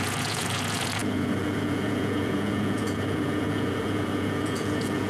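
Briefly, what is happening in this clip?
A steady low machine hum with a few fixed tones in it, like an electric appliance running.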